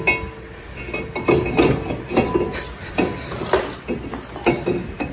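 A string of irregular metallic clinks and scrapes as a Power Stop drilled-and-slotted brake rotor is turned by hand against the wheel hub and lug studs to line up its lug holes.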